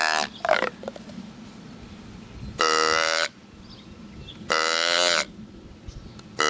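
Hand-blown wooden deer call sounded four times: short, steady-pitched calls under a second each, spaced one to three seconds apart.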